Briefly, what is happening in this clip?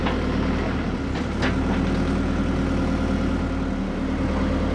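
Mini excavator's diesel engine running steadily with a deep hum while its bucket digs into the soil, with a few sharp metallic knocks.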